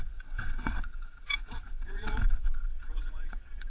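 Indistinct voices, with a low rumble like wind on the microphone and a faint steady high whine underneath; two sharp clicks in the first two seconds.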